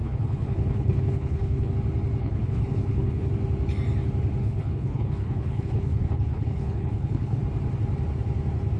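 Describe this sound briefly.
Steady low rumble of a Mercedes coach bus cruising at highway speed, heard from inside the passenger cabin: engine and road noise with a constant hum.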